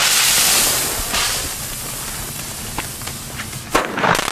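Fuse of a Pyroland 'Detonation' cube firecracker hissing as it burns down, fading after about a second. About four seconds in comes one sharp loud bang, followed at once by a short, loud rush of noise as the firework throws out its contents.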